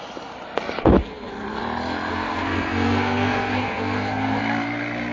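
A distant motor vehicle engine revving, its pitch rising and then holding steady, with a sharp, very loud bang about half a second in.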